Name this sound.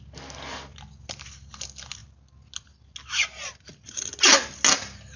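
tape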